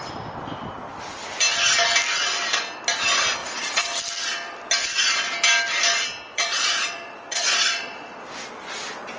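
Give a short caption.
Metal spatula scraping across a hot Snow Peak grill plate over charcoal in a series of back-and-forth strokes, spreading cooking oil. A few light clinks come first.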